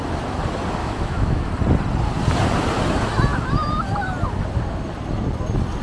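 Ocean surf washing onto the beach, with wind rumbling on the microphone. A brief high warble sounds about halfway through.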